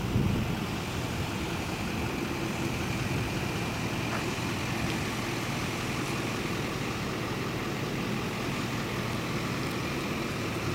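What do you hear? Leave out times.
Steady mechanical hum with a wash of outdoor noise, of the kind a running vehicle engine or traffic makes.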